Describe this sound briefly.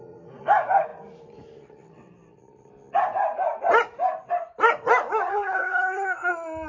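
Street dogs barking and howling in loud bouts separated by short lulls.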